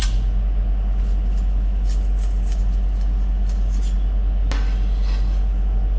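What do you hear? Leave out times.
A steady low hum runs throughout, with faint metallic clicks and scrapes from a hand-held metal garlic press crushing garlic cloves and a knife scraping the pressed garlic off it.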